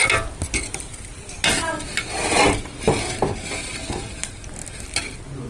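A spoon scraping and knocking against an aluminium cooking pot while cooked chicken pulao rice is stirred and turned over, in scattered clicks and scrapes. It opens with a sharp knock that dies away over about a second.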